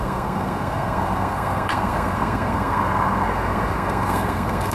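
Hand screwdriver work on a plastic RV toilet: a few sharp clicks and taps, the loudest about one and a half seconds in and another near the end, over a steady background hiss.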